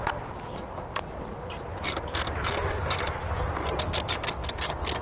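Metal hardware clicking as bolts are fitted to a steel frame bracket on a wooden beam: a sharp click near the start, then a quick, irregular run of clicks through the middle.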